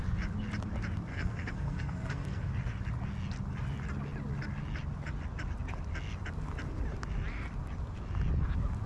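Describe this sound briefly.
Mallard ducks quacking now and then, over many short crunching steps on bark mulch and a steady low rumble.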